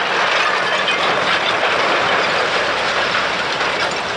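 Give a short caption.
Brick and clay roof tiles breaking and clattering down as a hydraulic excavator's grapple tears into a masonry wall: a continuous rattle of falling rubble.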